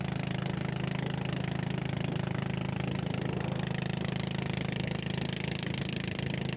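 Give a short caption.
Small boat's engine running steadily at cruising speed, a constant drone with no change in pace, over the rush of water along the hull.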